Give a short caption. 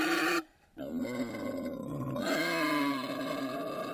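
Wild boar calling.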